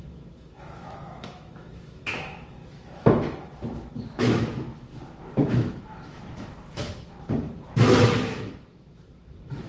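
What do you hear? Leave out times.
Kitchen clatter.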